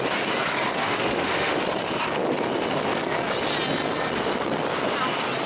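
A steady rushing noise, largely wind on the microphone, over the paddles of a long ngo racing boat's crew working the water.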